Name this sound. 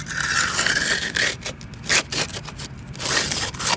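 concrete edger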